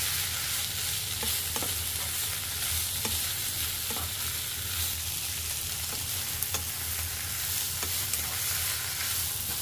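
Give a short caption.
Julienned vegetables and chicken stir-frying in a nonstick frying pan: a steady sizzle, with the spatula scraping and tapping against the pan at scattered moments as the food is turned, over a steady low hum.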